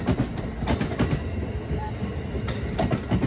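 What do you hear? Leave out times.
An Amtrak Downeaster passenger train passing at speed behind a P42DC diesel locomotive.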